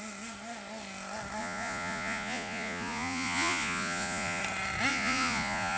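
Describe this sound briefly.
Nitro engine of a Hobao Hyper 8.5 1/8-scale RC buggy running steadily at a high pitch that wavers with small throttle changes.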